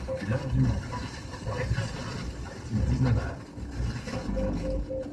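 Car radio tuned to a distant FM station: broken French speech from the broadcast, mixed with hiss and static as the weak signal fades in and out.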